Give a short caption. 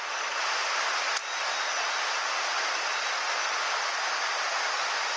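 Shallow mountain stream rushing over cobbles in a steady, even hiss.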